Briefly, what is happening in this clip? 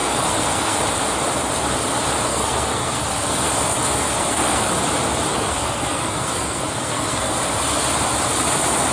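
Steady rush of sea surf breaking at a harbour mouth, with wind buffeting the microphone.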